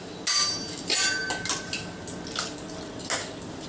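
A metal spoon clanking against a metal pressure cooker while the potato curry is stirred, five sharp clinks, the second one ringing on briefly.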